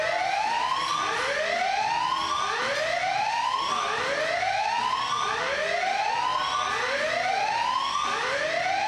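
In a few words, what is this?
siren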